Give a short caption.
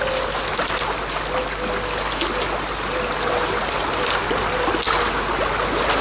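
Steady outdoor hiss with soft rustling and a few short snaps and cracks of tall meadow plants and twigs as people creep through the undergrowth; a faint steady tone runs underneath.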